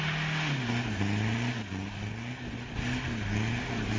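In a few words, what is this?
diesel ute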